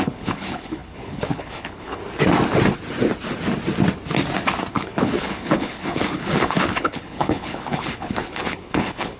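Fabric packing cubes being pushed and settled by hand into a carry-on suitcase: irregular soft rustles and light knocks of cloth against the case lining.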